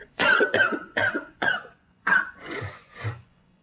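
A person coughing in a fit, about seven sharp coughs in quick succession, the first four the loudest and closest together.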